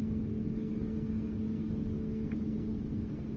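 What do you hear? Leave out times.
A motorized banca's engine running steadily, a low drone with one strong held tone. The engine has recently been repaired.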